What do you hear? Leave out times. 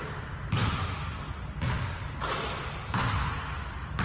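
Basketballs bouncing again and again on a hardwood gym floor, each impact echoing in the large hall, with a few short high sneaker squeaks.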